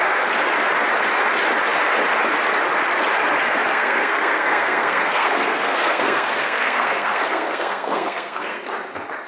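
Audience applauding: dense, steady clapping that thins out and fades over the last couple of seconds.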